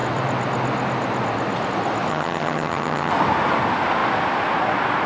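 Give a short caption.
Steady background traffic noise, a wash of passing road vehicles.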